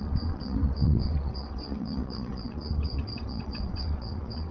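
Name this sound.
cricket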